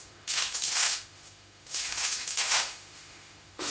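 Plastic packaging and craft supplies rustling and crinkling as they are handled in a box, in a few short bursts.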